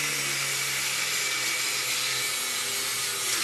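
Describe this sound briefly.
Corded angle grinder running at full speed and cutting into the metal fitting of a BBQ gas regulator held in a vise: a steady high whine over a grinding hiss.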